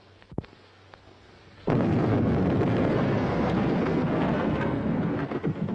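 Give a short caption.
A lit fuse sizzling steadily among rocks.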